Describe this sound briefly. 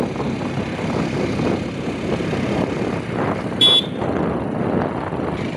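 Motorcycle riding at speed: wind rushing over the microphone mixed with engine and road noise.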